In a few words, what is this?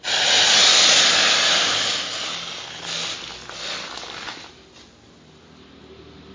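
water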